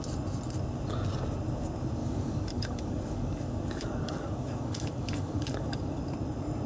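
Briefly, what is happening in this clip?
Light metallic clicks and scrapes as a cheese nut is handled and fitted by hand into the metal base plate of an adjustable rifle butt pad, irregular and scattered.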